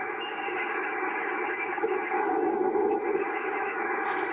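Static hiss from a homebuilt tube-type 40-meter shortwave receiver, growing louder over the first couple of seconds as its freshly fitted 6CB6 IF tubes warm up and the gain comes up, then holding steady. A faint click near the end.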